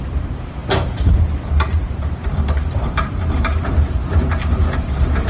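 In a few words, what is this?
sack truck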